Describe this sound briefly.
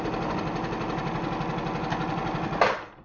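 Electric domestic sewing machine stitching a seam in short runs.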